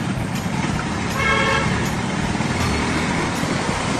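A horn toots once, briefly, about one and a half seconds in, over a steady low rumble of street traffic.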